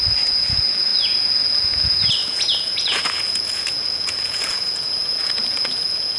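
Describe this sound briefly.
Forest ambience.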